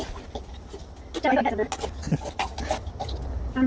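Light taps and clicks of plastic cups being handled and set down, with a woman's short 'oh' about one and a half seconds in.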